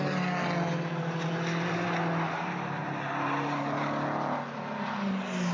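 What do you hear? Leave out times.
Racing car engines running hard on the circuit.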